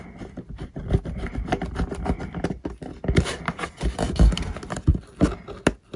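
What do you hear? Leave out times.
Close handling noise of a foam RC plane wing and its servo being worked on by hand.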